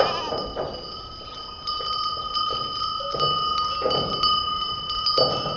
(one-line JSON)
{"title": "Montargil, Ponte de Sor Municipality, Portugal - goats and dogs-alentejo", "date": "2012-04-14 11:30:00", "description": "Goat bells and dogs barking, Foros do Mocho, Montargil, mono, rode NTG3 shotgun, Fostex FR2 LE", "latitude": "39.07", "longitude": "-8.13", "altitude": "121", "timezone": "Europe/Lisbon"}